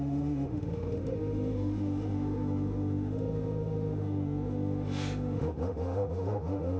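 Honda Hornet inline-four motorcycle with a straight pipe and no muffler, running steadily under way. About five and a half seconds in it revs up and down several times. A brief hiss comes about five seconds in.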